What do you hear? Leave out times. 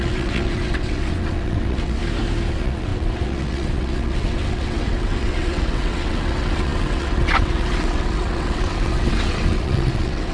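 An engine running steadily.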